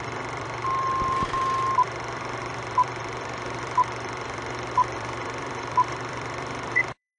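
Film projector running with a steady mechanical whir. Over it, countdown-leader beeps: a longer tone about a second in, then a short beep every second, and a final higher beep near the end, after which the sound cuts off suddenly.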